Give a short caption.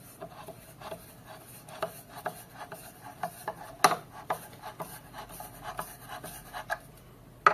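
A long-shafted hand tool turning hex nuts on the bolts of a monitor arm's metal wall plate.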